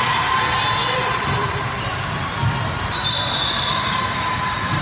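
Volleyball rally in a large gym: ball contacts thumping over a constant hubbub of players and spectators, with a high whistle sounding for about a second about three seconds in.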